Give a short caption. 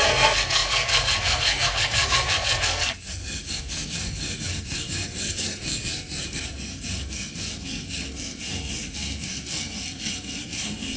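Hand file rasping along a steel knife blade in rapid, repeated strokes.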